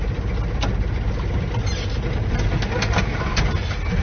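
Engine and road noise inside the cab of a small old vehicle driving slowly on a dirt track: a steady low rumble with a few sharp clicks, one about a second in and three more near the end.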